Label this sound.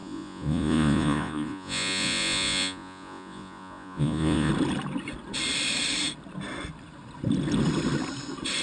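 scuba regulator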